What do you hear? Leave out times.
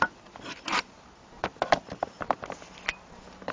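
Irregular clicks and knocks from the cast-iron handwheel of a Willcox & Gibbs sewing-machine hand crank as it is gripped, turned and rocked on its wooden base. The knocks come in uneven clusters, never settling into a steady turning rhythm.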